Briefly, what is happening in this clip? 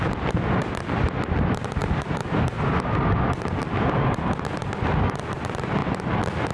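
Fireworks display.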